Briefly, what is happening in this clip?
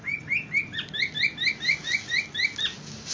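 Caged pet parrots chirping.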